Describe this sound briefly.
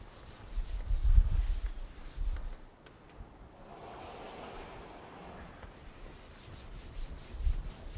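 A chalkboard being wiped clean with a cloth: repeated rubbing strokes making a steady hiss.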